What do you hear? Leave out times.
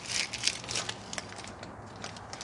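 Brown masking paper crinkling and crackling as it is twisted and squeezed around a doorknob.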